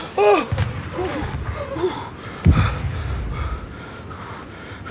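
A badly wounded man groaning and gasping in pain. A deep thump comes about two and a half seconds in, with a low rumble fading after it.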